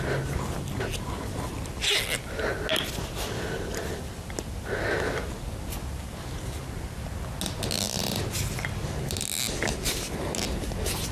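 Mostly quiet handling noises from tools and parts being worked by hand: a couple of sharp clicks or knocks about two and three seconds in, and two brief scraping rustles around eight and nine and a half seconds.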